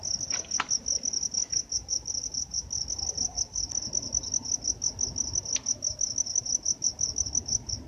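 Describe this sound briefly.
Crickets chirping at night: a steady, high-pitched trill that pulses rapidly and evenly without a break.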